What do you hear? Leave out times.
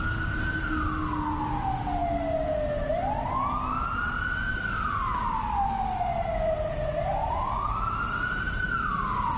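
Emergency vehicle siren wailing.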